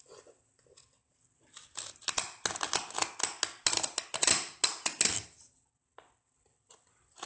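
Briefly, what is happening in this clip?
Metal putty knife blade scraping and gouging along a stress crack in a wall, cutting it into a V to take joint compound. It comes as runs of short gritty scraping strokes with pauses between them.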